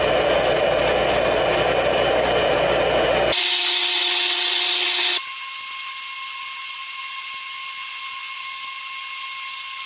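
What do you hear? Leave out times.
Steady high-pitched whine and hiss of the power inverter and its plugged-in appliances running under about a 300 W load.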